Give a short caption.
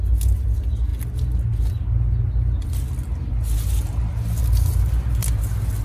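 A steady low rumble with leaves rustling and short crisp clicks as young salad greens are picked by gloved hands into a plastic basket.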